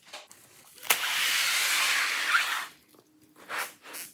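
Handling noise from the open laptop: a click, then a steady scraping rasp lasting about a second and a half that ends in another click, followed by a couple of short, softer rubs.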